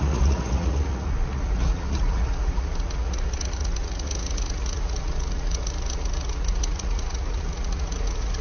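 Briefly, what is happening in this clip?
Steady low rumble of a vehicle's engine and road noise from inside the cab as it slows to a crawl.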